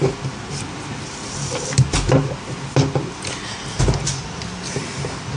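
A few sharp clicks and knocks from metal tool parts and a small circuit board being handled and fitted into a metal PCB holder clamp on a workbench, with soft handling rustle between them.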